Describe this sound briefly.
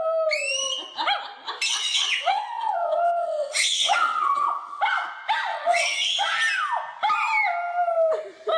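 A curly-coated dog howls in long calls that slide up and down in pitch, again and again. In between the howls come shorter, higher squeals, which fit a baby squealing and laughing along.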